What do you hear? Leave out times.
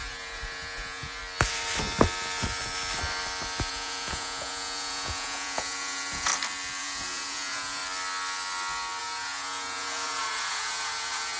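Electric shaver buzzing steadily as it is run over a shaved scalp.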